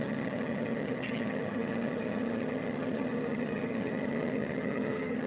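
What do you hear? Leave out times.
Vintage snowmobile two-stroke engines idling and revving as sleds pull away. One steady engine note runs underneath, with several short revs that rise and fall.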